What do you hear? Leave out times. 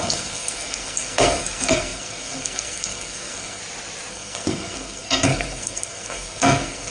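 Frappe (thin strips of sweet dough) frying in hot oil in a pan, a steady sizzle, broken by about five sharp clicks of metal utensils against the pan as the pieces are turned.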